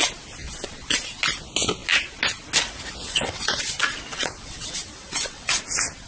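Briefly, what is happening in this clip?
Tarot cards being shuffled and handled by hand.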